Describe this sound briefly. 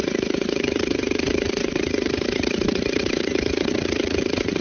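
A brand-new RCGF 40cc twin-cylinder petrol model-aircraft engine is hand-flipped by its propeller.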